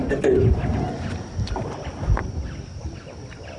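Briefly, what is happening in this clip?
A hooked aruanã (silver arowana) thrashing and splashing at the water's surface beside the boat as it is landed, in several short, sharp bursts with quieter gaps between.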